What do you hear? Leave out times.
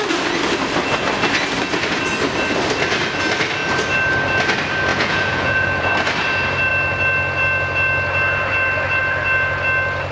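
Freight cars of a long autorack train rolling past a grade crossing, their wheels clicking over the rail joints.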